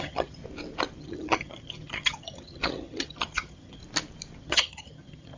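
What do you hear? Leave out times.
Close-miked chewing of sushi.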